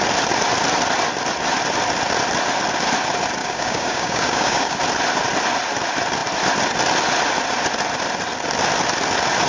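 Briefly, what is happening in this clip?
Scooter riding at a steady cruising speed: wind rushing over the microphone along with engine and road noise, with no change in pace.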